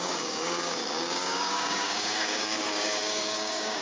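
Toyan FS-S100 four-stroke single-cylinder overhead-cam engine in an RC car running at high revs as the car drives. Its note dips briefly about a second in, then climbs and holds steady.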